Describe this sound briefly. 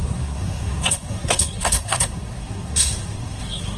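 Pneumatic staple gun firing staples into a motorcycle seat base, fixing the seat cover, in short quick runs of sharp clicks.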